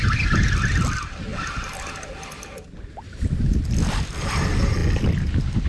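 Wind buffeting the microphone on an open skiff: a gusty rumble that eases after about a second and picks up again after about three and a half seconds.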